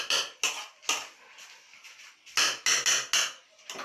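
Metal spoon clinking and scraping against the side of an enamelled pot while a salad is stirred: a quick run of clinks at the start, another about two and a half seconds in, and a few more near the end.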